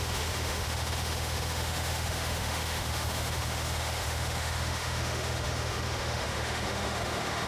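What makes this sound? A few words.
tractor engine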